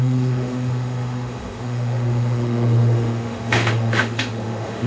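A low mechanical hum that wavers in level, with three sharp clicks in quick succession near the end.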